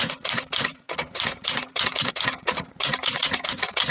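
Clacky keyboard keystrokes typing a web address, a steady run of about four clicks a second with a short pause about a second in.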